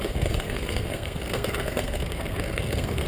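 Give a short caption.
Wheels rolling fast over a gravel and paved path: a continuous rumble with irregular jolts and rattles over bumps.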